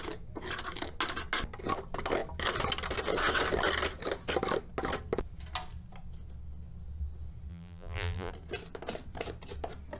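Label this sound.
water pouring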